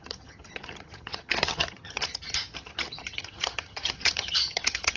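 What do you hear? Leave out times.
A plastic Ziploc zipper bag crinkling and rustling irregularly as hands knead cucumber pieces and a yogurt-and-miso pickling mix inside it.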